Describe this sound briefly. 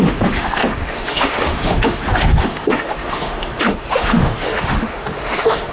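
Fast, shallow river water rushing and splashing against a canoe's bow in a riffle.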